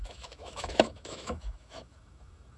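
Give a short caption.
Handling noise from a VHS tape: the black plastic cassette slid out of its cardboard sleeve and turned over in the hands, with irregular light clicks, taps and rustles of cardboard and plastic.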